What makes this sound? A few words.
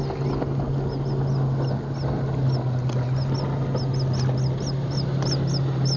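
boat engine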